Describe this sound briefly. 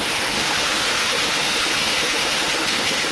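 Honda GV400 400 cc single-cylinder four-stroke engine running loud and steady, freshly repaired after a stuck exhaust valve.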